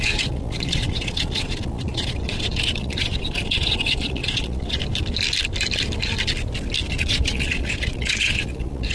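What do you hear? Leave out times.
Fingers rubbing and scratching through hair and over the scalp in a head massage: a steady crackly scratching made of many quick strokes, with no pauses.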